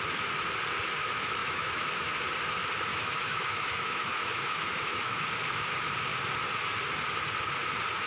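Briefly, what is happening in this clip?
Small waterfall, thin streams of water falling down a rock face: a steady, unbroken rush of falling and splashing water.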